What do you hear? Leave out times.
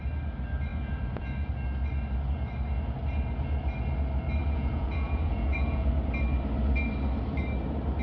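BNSF diesel switcher locomotive hauling a freight train past, its engine running with a strong steady low drone.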